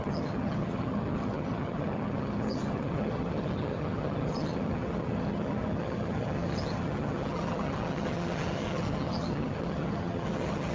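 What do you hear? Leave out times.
Steady car cabin noise with a constant low hum for most of the time.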